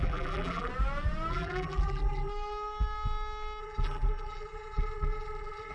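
Fire brigade alarm siren winding up from low to full pitch over about two and a half seconds, then holding a steady tone: the call-out signal summoning volunteer firefighters to a fire. Low, irregular thumps sound underneath.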